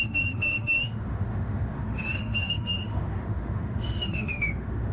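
Bald eagle calling: a quick run of short, high piping notes, another run about two seconds in, and a call about four seconds in that slides down in pitch.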